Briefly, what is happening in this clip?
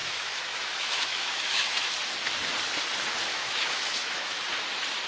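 Rushing, hissing water from the bow spray and wake of a high-speed catamaran ferry running at speed, growing gradually louder as the ferry comes closer.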